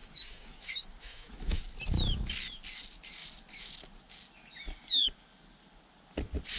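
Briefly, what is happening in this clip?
White-eye nestlings, about eight days old, begging with a dense, rapid run of high-pitched chirps.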